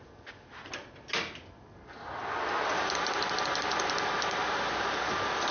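A few soft steps and a sharp click, then about two seconds in a steady rushing whir with a faint hum rises quickly and holds as a Trotec laser cutter's fan starts up. A quick run of light ticks sits on top of the whir soon after.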